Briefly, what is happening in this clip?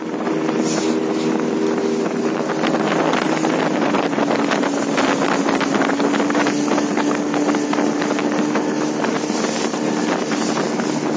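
Fishing boat's engine running steadily under way, with wind buffeting the microphone.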